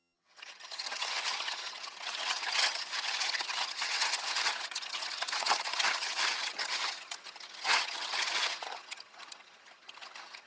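Thin plastic postal mailing bag crinkling and rustling as it is handled and opened by hand, with a few sharper crackles; it quietens about eight and a half seconds in.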